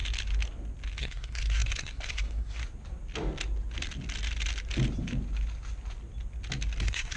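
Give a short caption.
3x3 speed cube being turned fast, plastic layers clacking in quick bursts of moves separated by short pauses, as in blindfolded execution.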